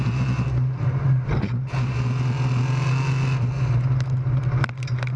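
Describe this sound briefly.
Race car engine running steadily at speed, heard from inside the caged cockpit.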